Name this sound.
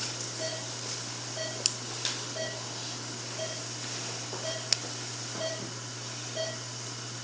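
patient monitor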